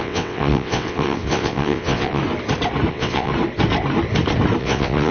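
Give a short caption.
Old stationary diesel engine with heavy flywheels running at a slow, steady beat with the ticking of its valve and fuel gear.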